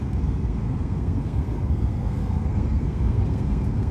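Cabin noise of a Boeing 737 MAX 8-200 landing, heard from a window seat over the wing: a steady, loud low rumble of its CFM LEAP-1B engines and of air and wheels on the airframe.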